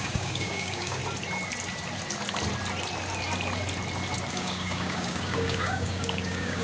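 Rainwater trickling and dripping, with many small scattered drip ticks over a steady wash of water noise and a low constant hum.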